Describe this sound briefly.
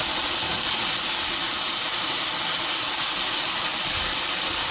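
Sliced bell peppers, onions and mushrooms sizzling steadily in hot oil in a frying pan.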